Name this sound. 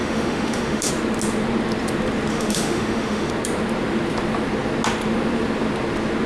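shell cracking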